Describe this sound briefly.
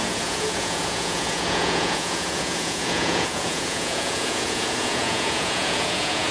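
CNC wood-turning lathe running, a steady, even hiss.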